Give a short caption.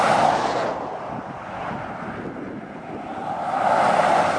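Cars, pickup trucks and a truck-mounted radar of a convoy passing one after another on an open highway.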